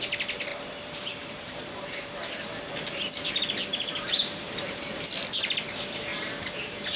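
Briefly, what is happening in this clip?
Ruby-throated hummingbirds chattering and chipping in quick, high-pitched bursts as they chase one another around nectar feeders.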